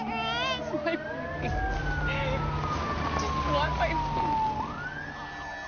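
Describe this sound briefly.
Police car siren wailing, its pitch sweeping slowly up and down several times, over a low rumble.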